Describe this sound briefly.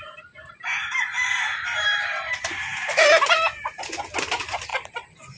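Gamefowl roosters crowing one after another, about eight crows in all, with quick clucking between them. A few sharp knocks come in between the crows.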